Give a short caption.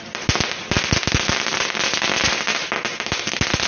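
Small F1 youth ground firework going off.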